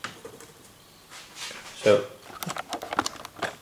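Plastic ruler and pencil handled on drawing paper: a short scrape or knock about two seconds in, then a quick run of light clicks and taps.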